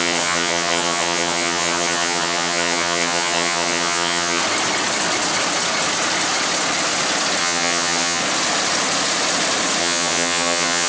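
Kubota M7040 diesel tractor running while it pulls an Allis-Chalmers pull-type combine harvesting rice. The engine and the combine's machinery make a steady, dense mechanical noise.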